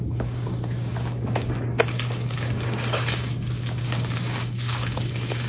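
Close rustling and crinkling with many small clicks and taps, starting about two seconds in, over a steady low hum.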